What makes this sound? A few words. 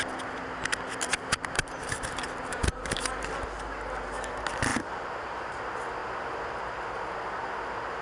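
background noise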